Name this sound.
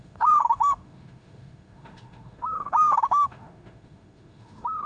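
zebra dove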